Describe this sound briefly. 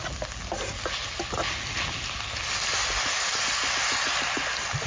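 Chicken curry sizzling and frying in a pan while it is stirred, with short scrapes and clinks of the stirring spoon against the pan.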